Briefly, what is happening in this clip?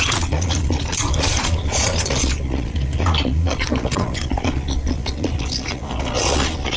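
Close-miked eating of baked whole chicken: meat torn apart by hand and chewed, heard as faint, scattered clicks and crunches over a low steady hum.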